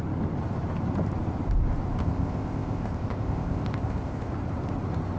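Light rain falling: a steady low noise with scattered sharp drop ticks, and one brief low thump a little over a second in.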